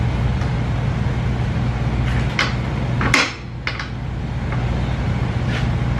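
Steady low hum, broken just before three seconds in by a single sharp metallic clack as the socket of a Milwaukee M12 cordless ratchet goes onto the scooter's shock bolt, with a few lighter taps of tool against metal around it.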